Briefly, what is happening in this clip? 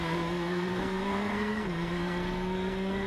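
Rotax DD2 kart's 125 cc two-stroke engine at racing speed, heard from on board the kart. Its pitch climbs steadily along the straights and drops sharply several times going into corners.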